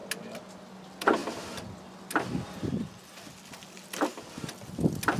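Plastic moisture-barrier sheet on a truck door crinkling in several short rustles as hands press and smooth it back onto the door.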